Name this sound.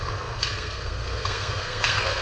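game play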